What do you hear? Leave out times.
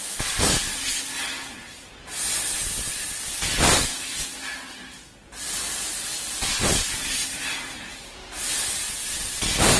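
Fiber laser cutting head working an aluminium profile.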